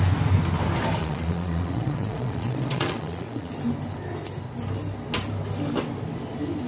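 Thick tamarind fish curry boiling in a clay pot, popping and clicking at irregular moments, while pieces of fish are slipped into the boiling gravy by hand. A low steady hum runs underneath, strongest at the start.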